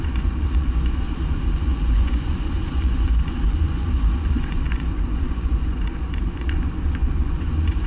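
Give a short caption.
Wind rushing over a camera mounted on a hang glider's wing in flight: a loud, steady low rumble of buffeting airflow.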